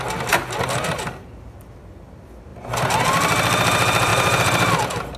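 Electric sewing machine stitching through two layers of fabric in two runs: a short run in the first second and a half, then after a pause a longer run of about two seconds, its motor pitch rising as it speeds up and dropping as it stops. A sharp click about half a second in.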